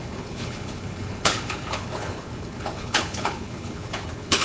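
Several light clicks and knocks of oven control-panel wiring connectors and plastic and metal panel parts being handled and pushed through the front cover, the sharpest about one and a half seconds in and near the end.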